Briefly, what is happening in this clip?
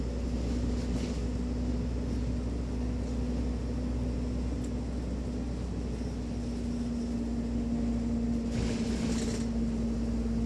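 Minibus cabin on the move at about 40 km/h: the engine's steady drone over a constant low road rumble, with a few brief rushes of hiss.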